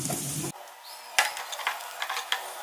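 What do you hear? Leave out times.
Chopped onions, chillies and cumin seeds sizzling in hot oil in a metal kadai, with a metal spatula scraping and knocking against the pan as the mixture is stirred.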